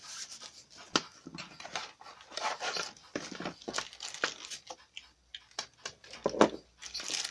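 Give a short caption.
Clear plastic packaging bag crinkling and rustling as hands unwrap the accessory cables, in irregular bursts with short pauses.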